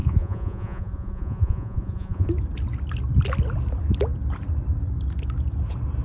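Hooked sheepshead splashing and thrashing at the water's surface on the line, in short scattered splashes over a steady low rumble.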